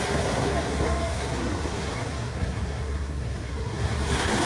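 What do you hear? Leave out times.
Small waves washing up onto a sandy shore.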